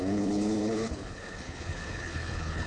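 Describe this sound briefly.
Yamaha 250 two-stroke dirt bike engine under way, revving up and falling back over and over as the throttle is worked.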